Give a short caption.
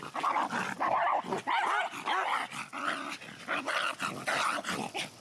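Small Bichon dogs barking and growling as they play-fight. A rapid string of short, pitched calls follows one after another with barely a pause.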